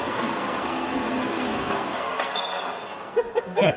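Electric winch on a pickup's front bumper reeling in cable, a steady mechanical whir that fades out about three seconds in. A single sharp metallic ping rings out about halfway through, and men start laughing near the end.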